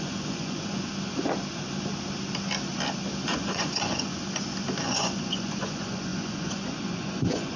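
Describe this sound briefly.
Scattered clicks, taps and knocks of metal parts being handled as a small electric starter motor's end plate and housing are fitted together, over a steady hum.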